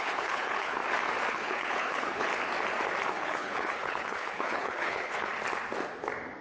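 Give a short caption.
Audience applauding.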